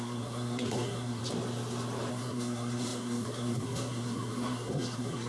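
A few light clicks and knocks of a spoon against a jar as salsa con queso is scooped out, over a steady low hum.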